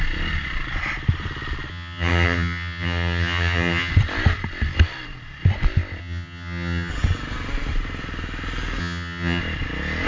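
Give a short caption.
Dirt bike engine heard up close from on board, revving up and down in bursts as it is ridden hard over rough obstacles, with frequent knocks and clatter from the bike bouncing over the ground.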